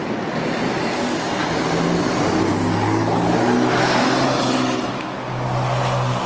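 A motor vehicle's engine running, its low hum coming up about two and a half seconds in and fading near the end, with wind rumbling on the microphone.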